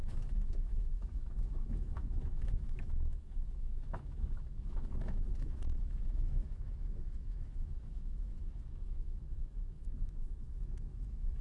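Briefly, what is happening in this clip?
Low, uneven rumble of a car driving slowly over a rough, unpaved lane, heard from inside the cabin.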